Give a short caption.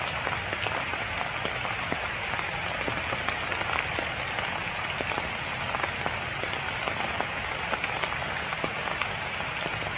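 Steady rain falling on broad tree leaves: an even hiss dotted with many separate drop hits.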